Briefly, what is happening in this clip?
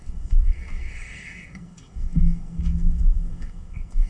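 Paracord being worked by hand with a metal fid on a bracelet jig: irregular low bumps and rubbing as the cords are pushed through and pulled tight.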